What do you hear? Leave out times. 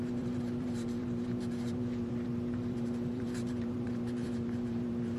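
A pen writing on a paper worksheet in short, irregular scratchy strokes, faint against a steady low hum.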